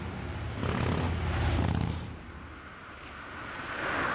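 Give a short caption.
Motorcycle riding past.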